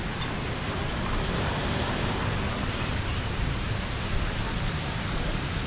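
Steady city street ambience: a low traffic rumble under a constant hiss of noise, with no single sound standing out.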